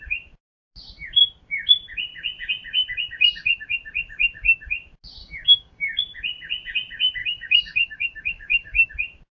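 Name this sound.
songbird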